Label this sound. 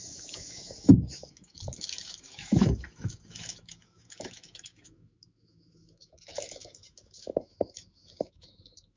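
handling noise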